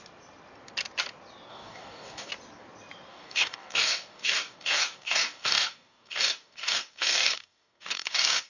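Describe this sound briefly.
Cordless Milwaukee M18 Fuel impact wrench hammering on a 1-11/16 inch socket to break loose the big nut on an excavator hydraulic cylinder's rod.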